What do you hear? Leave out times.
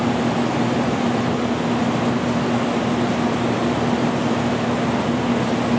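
Steady machinery hum: a constant low tone over an even hiss, unchanging in level or pitch throughout.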